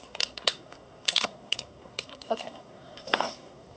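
Clear plastic wrapper crinkling and crackling in irregular sharp bursts as it is handled and pulled open to free a small pink pig eraser.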